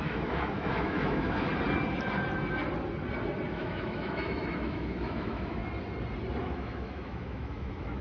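Airbus A319 jet engines at takeoff power as the airliner climbs away: a loud, steady roar with a faint whining tone in the first few seconds, slowly fading.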